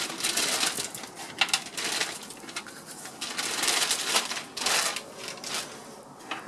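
Clear plastic bag crinkling and rustling in irregular bursts as it is pulled off a bench oscilloscope.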